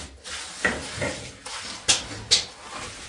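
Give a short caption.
Scattered scrapes and light knocks of hand work: a trowel and gloved hand working wet cement across a concrete floor, and a round flour sieve being shaken and tapped over a metal tray.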